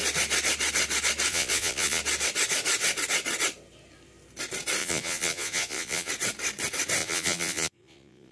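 Coconut flesh grated by hand on a flat metal grater: quick, even rasping strokes for about four seconds, a brief pause, then another run of about three seconds that stops abruptly.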